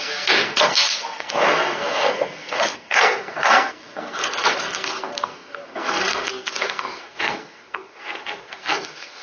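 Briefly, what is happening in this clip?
Hand carving gouge paring into a wooden board, a long run of short, uneven scraping cuts as shavings curl off, hollowing out a bowl.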